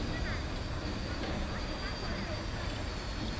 板橋石雕公園, Banqiao Dist., New Taipei City - in the Park
in the park, Children are Playing, Sound from the construction site